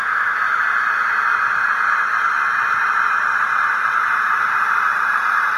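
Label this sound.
model locomotive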